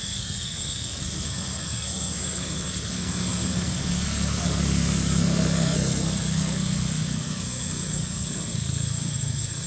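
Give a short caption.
Outdoor ambience: a steady high-pitched chirring of insects.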